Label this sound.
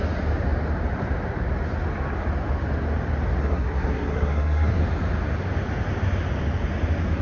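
traffic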